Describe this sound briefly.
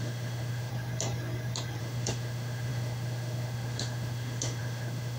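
Computer mouse clicking: about a dozen short, sharp, faint clicks at irregular intervals, over a steady low hum.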